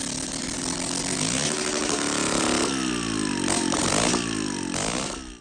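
Sachs KM37 single-rotor air-cooled rotary (Wankel) engine catching on a rope pull and running loud with no muffler fitted. It revs up and down several times, then dies away near the end.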